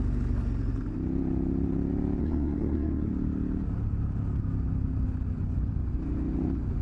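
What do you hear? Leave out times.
Large twin-cylinder adventure motorcycle engine running under way, its pitch rising and falling with throttle and gear changes.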